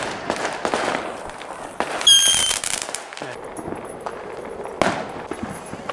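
Consumer fireworks going off: a sharp bang at the start with crackling trailing after it. A short high whistle comes about two seconds in, and a second bang about five seconds in.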